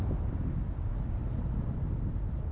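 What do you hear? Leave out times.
Car driving at road speed: a steady, dense low rumble of road and wind noise that flutters unevenly.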